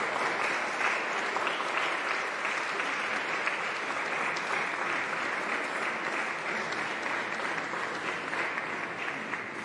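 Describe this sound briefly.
Audience applauding steadily, welcoming a choir onto the stage.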